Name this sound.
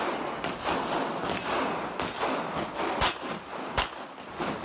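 pistol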